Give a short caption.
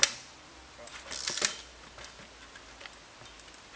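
Trials bike hopping up rocks.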